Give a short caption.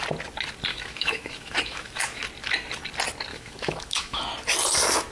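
Close-miked chewing of cold udon noodles.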